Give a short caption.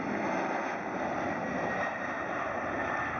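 Boeing 747-400 airliner's four turbofan engines at takeoff power during its takeoff roll.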